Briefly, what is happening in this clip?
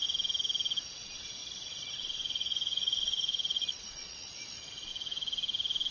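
Insects chirping in a steady night chorus.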